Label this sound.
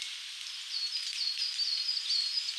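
songbird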